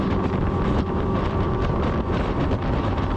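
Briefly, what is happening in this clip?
Outboard motor of a fishing boat running steadily under way, its engine tone held level, with wind buffeting the microphone and water rushing past the hull.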